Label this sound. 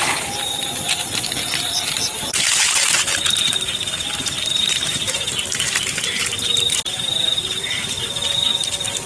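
insects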